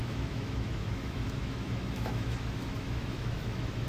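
Steady low hum and rumble of background machinery, with one faint tap about two seconds in.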